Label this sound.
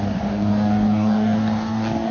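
motorboat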